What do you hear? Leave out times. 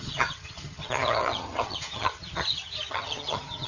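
Mother hen clucking over her chicks while the chicks keep up rapid high peeping.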